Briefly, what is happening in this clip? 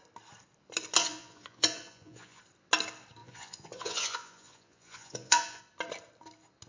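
A spoon scraping and knocking against the inside of a metal pressure cooker pot while beef and potato pieces are stirred with spices, in repeated irregular strokes that make the pot ring.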